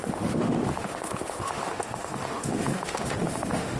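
Fresh snow crunching in a quick, irregular run of small crackles, with a few soft low thuds.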